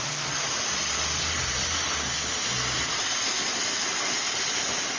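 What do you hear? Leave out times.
Hypertherm plasma cutter cutting sheet steel.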